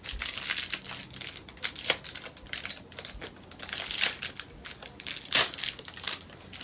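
Plastic wrapper of an L.O.L. Surprise doll pack crinkling and tearing as it is unwrapped by hand, in a string of irregular crackles with one louder crackle about five and a half seconds in.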